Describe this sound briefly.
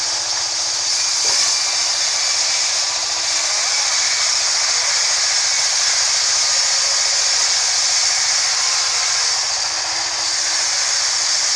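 Sawmill band saw running and ripping through a large rain tree log, a steady loud hiss of blade in wood over a faint motor hum.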